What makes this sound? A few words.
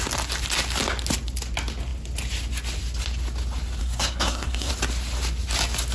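packaging wrap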